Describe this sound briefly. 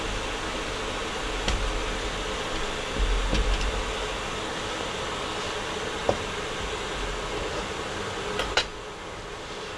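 A kitchen knife cutting through hard blocks of kiri mochi on a plastic cutting board, with a few sharp knocks of the blade against the board over a steady background noise. Later, hot water is poured over deep-fried tofu pouches in a bowl in several splashing bursts, rinsing off the surface oil.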